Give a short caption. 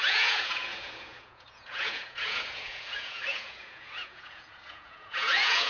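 A Traxxas E-Maxx RC monster truck's brushless electric motor, on a Hobbywing 150A speed controller, whining in short throttle bursts. Its pitch rises and falls.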